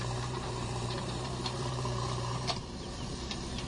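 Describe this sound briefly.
Heavy diesel engines of a JCB backhoe loader and a tipper truck running steadily.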